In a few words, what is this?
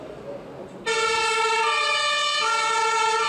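siren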